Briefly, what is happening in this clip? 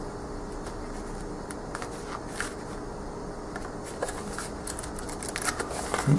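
Pages of a small paperback guidebook being turned by hand: soft paper rustles and flicks.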